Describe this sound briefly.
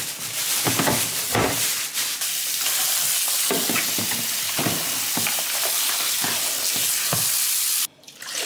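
Kitchen tap running into a stainless steel sink as produce is rinsed by hand.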